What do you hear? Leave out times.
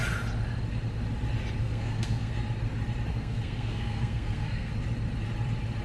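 Steady low rumble of a gym's background noise, with a few faint clicks.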